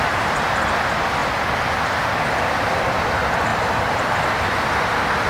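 Twin-engine widebody jet's engines running at high power on the runway: a steady, even rushing noise with no clear tone.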